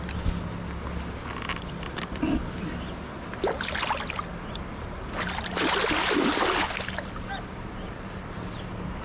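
Water splashing: a short splash about three and a half seconds in and a longer, louder one around five and a half seconds in, over a steady low hum.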